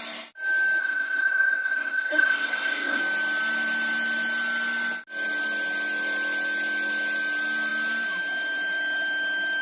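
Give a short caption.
Light scattered taps and clicks of hands and a bar clamp on an MDF box.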